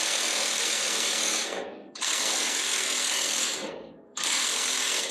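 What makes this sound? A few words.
impact wrench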